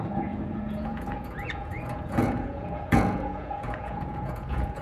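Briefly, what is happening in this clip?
Budgerigar close to the microphone.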